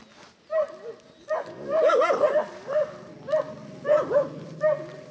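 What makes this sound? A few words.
dog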